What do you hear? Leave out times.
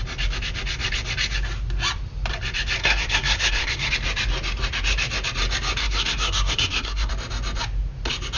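A copper printing plate being rubbed by hand with an abrasive to clean and polish its surface: a fast, continuous back-and-forth scratching, with brief pauses a few times.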